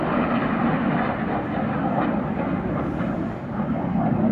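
Fighter jet flying past, its engine noise a steady, loud rushing sound. The filmer thinks the jets are F-15 Eagles.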